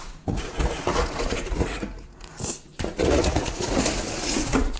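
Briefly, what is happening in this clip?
Cardboard shipping box and its packing being handled: flaps and packing material rustling and crinkling.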